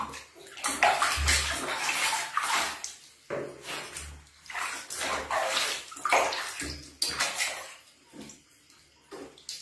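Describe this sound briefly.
Water splashing and sloshing in a plastic basin as baby monkeys are washed by hand, coming and going unevenly.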